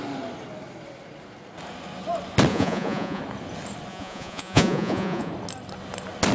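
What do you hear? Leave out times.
A heavy vehicle's engine running steadily.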